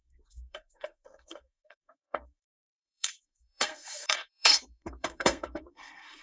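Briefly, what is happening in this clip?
Irregular knocks, taps and clanks of metal parts being handled and struck, with short quiet gaps.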